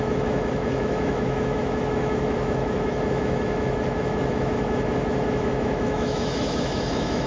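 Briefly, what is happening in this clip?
EMD GP38-2 diesel locomotive's two-stroke V16 engine running as it moves cars.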